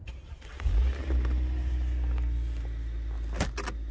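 A car engine starting about a second in and then running steadily at idle, followed near the end by a few sharp clicks from the snow-covered door handle and latch.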